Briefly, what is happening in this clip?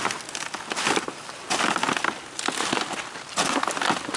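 Irregular crinkling and crackling with scattered clicks: foam packing peanuts in a netted drain tube being handled.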